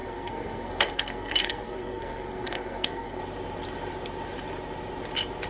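Plastic Transformers action figure parts clicking as a combiner hand is fitted onto the figure: a few short sharp clicks about half a second in and a second later, then two faint single clicks, over a faint steady room hum.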